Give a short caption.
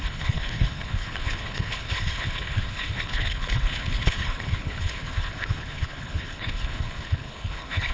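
Mountain bike riding down a dirt singletrack, heard from a bike-borne point-of-view camera: wind buffeting the microphone and a constant rumble of tyres and frame over rough ground, broken by sharp knocks and rattles over bumps.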